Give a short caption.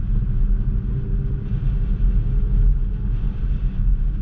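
Ford Focus ST's turbocharged four-cylinder engine being driven hard, heard from inside the cabin under a heavy low rumble of road and wind noise. The engine note rises several times as the car accelerates.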